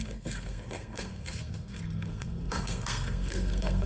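A hardcover book being handled: scattered light taps and clicks of paper and cover as pages are turned and the book is closed.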